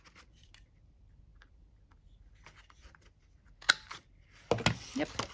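Scrapbook paper being handled and lined up by hand: faint rustling, then a sharp click about three and a half seconds in and a few louder clicks and knocks about a second later.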